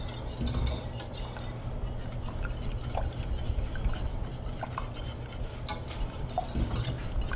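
Wire whisk stirring and scraping in a stainless steel saucepan, beating chicken broth into a butter-and-flour roux to work out the lumps. A few light clinks of the whisk against the pan are scattered through it.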